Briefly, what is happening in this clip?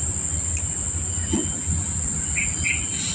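A steady, high-pitched insect trill running without a break, over a low hum and a few faint ticks.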